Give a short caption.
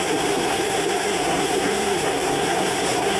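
Crab deep-frying in a wok of hot oil: a steady hiss of bubbling oil over a steady mechanical roar from the kitchen's equipment.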